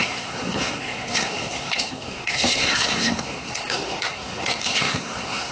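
Metal spoon stirring chunks of beef in an aluminium pot, with repeated scraping and sharp knocks against the pot over a steady sizzle of the meat frying.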